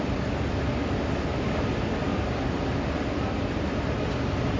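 Tea-processing machinery running in a factory: a loud, steady rushing noise from fans and machines, with a faint low hum under it.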